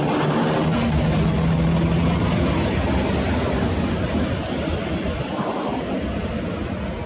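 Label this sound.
jet airliner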